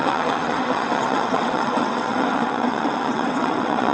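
Model train running past on layout track, making a steady mix of wheel-on-rail noise and a constant low hum as the locomotive and loaded coal hopper cars roll by.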